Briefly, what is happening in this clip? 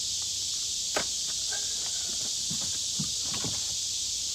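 Split firewood being stacked by hand onto a woodpile.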